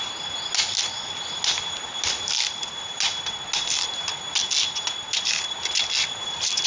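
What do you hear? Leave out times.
Machete chopping and paring a fresh bamboo shoot.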